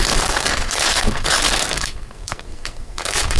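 Clear plastic retail packs crinkling and rustling as they are handled and shuffled, with many small crackles. It dies down for about a second past the middle, then starts again.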